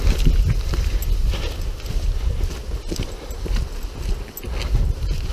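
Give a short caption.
Footsteps of a hiker walking on a narrow stony hill path, with a low, uneven rumble on the microphone throughout.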